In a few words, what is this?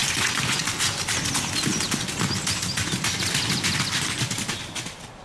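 clatter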